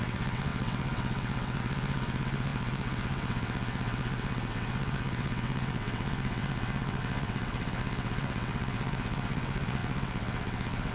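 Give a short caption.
Portable bandsaw mill's gas engine running steadily while the mill head is pushed slowly along a large fir log, sawing a board.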